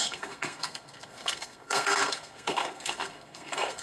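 Clicks and clacks of an articulated Fansproject Columpio toy figure's parts being moved and snapped as it is transformed by hand, with the loudest cluster of clicks about two seconds in.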